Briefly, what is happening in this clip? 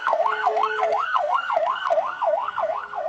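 Fire engine siren, starting with a slow wail that rises and falls.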